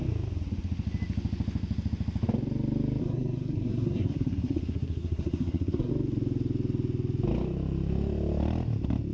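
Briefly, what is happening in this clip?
Yamaha Grizzly 700 ATV's single-cylinder four-stroke engine running at low revs as it crawls up a rocky stream bed, the revs rising and falling now and then. Water splashes around the wheels, with a few sharp knocks from the machine on the rocks.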